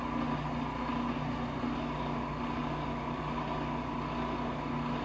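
Food processor motor running steadily, grinding sunflower seeds into sunflower seed butter.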